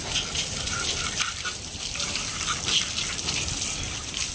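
Water jetting steadily from a pump-fed hose and splashing onto concrete and a plastic air-conditioner housing.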